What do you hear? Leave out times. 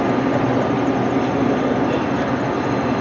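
Metra bilevel commuter train standing at the platform, running with a steady mechanical hum.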